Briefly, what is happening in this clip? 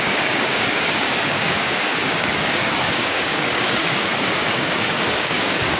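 Steady rush of fast-flowing muddy floodwater.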